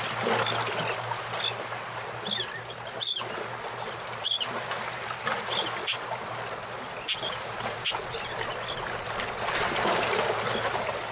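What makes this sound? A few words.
harbour water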